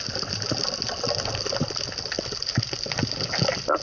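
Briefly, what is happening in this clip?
Underwater ambience heard through a camera housing: a steady crackle of small faint clicks over a high hiss.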